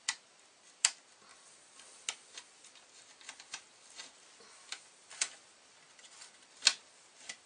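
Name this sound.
hand tool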